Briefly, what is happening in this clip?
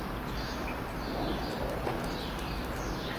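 Small birds chirping on and off over a steady outdoor background hum.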